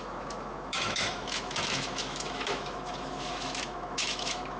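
A sheet pan being put into an oven: several sharp clicks and metallic knocks between about one and three seconds in, and one more knock near the end, over a faint steady hum.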